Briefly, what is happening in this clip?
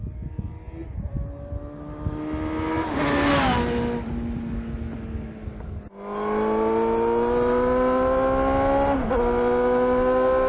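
Suzuki GSR 600's inline-four engine, derived from the GSX-R600's, revving high at speed on the road.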